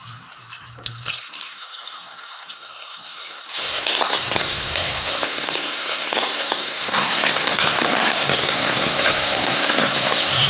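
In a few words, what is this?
frying food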